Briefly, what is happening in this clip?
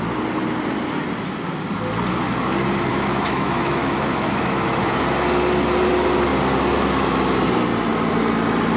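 JCB 3DX backhoe loader's four-cylinder diesel engine running under load as the front bucket works soil, its pitch rising and falling with the throttle.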